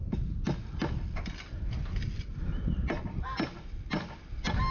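Claw hammer driving nails into a wooden fence brace: about nine sharp, irregular strikes, with a pause partway through. The brace is hard locust wood, which makes the nailing slow going.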